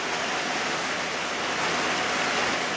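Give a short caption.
Steady rushing hiss of water moving past the hull of a boat under way, with no speech.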